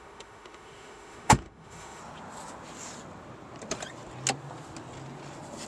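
A door of a 1997 Mercury Grand Marquis shutting with one loud thump about one and a half seconds in. A few lighter clicks follow, then a brief low hum near the end.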